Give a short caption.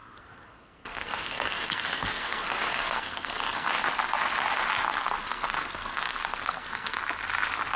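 Tesla electric car's tyres crackling and crunching over a gravel road as it drives past, with no engine sound.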